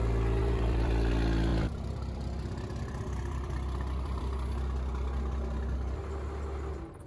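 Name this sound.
pickup truck engine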